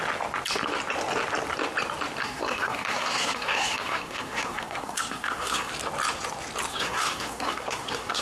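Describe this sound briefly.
Close-miked chewing of a fried chicken tender slider: many irregular crunches and crackles from the crispy breading as it is bitten and chewed.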